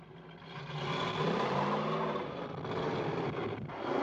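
1970 Ford Mustang's engine revving hard as the car accelerates. It is low at first, then loud from about a second in, with the pitch climbing and dropping, and it climbs again near the end.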